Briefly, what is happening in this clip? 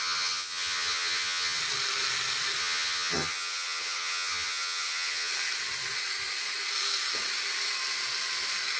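Dremel rotary tool running at high speed with a small carving burr cutting into walnut wood.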